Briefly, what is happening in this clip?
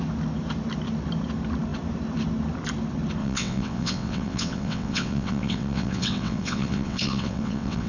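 A person chewing a peeled lychee close to the microphone: faint, irregular mouth clicks and smacks, over a steady low hum.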